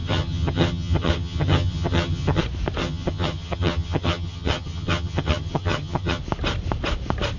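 Bee smoker's bellows pumped in a quick, regular rhythm, several puffs a second, each pushing air through the burning cardboard in the fire chamber, like a steam engine. A low rumble runs underneath.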